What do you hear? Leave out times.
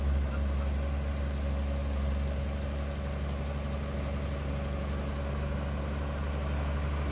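Bulldozer's diesel engine running under load, with short high squeaks from its steel crawler tracks coming and going. The heavier working sound builds.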